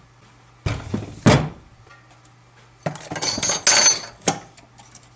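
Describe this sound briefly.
Tools and metal objects being handled, moved and set down on a wooden workbench while a portable band saw is put in place: irregular clinks, clatters and sharp thunks with short quiet gaps between. There is a faint steady hum underneath.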